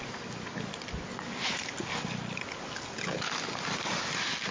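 Cats eating off the ground, chewing and crunching bits of food with small crisp clicks and crackles that come in clusters, thickest in the second half.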